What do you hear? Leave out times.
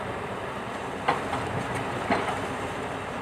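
Diesel engine of a Komatsu PC120-5 hydraulic excavator running steadily.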